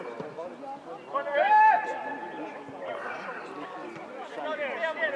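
Voices calling out during a football match: scattered shouts, with one loud, drawn-out shout about one and a half seconds in.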